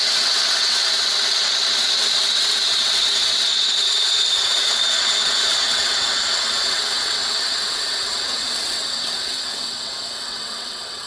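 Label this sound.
train air hiss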